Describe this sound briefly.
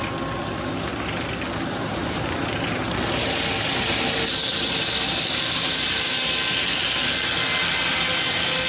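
Large circular sawmill head saw sawing hard maple.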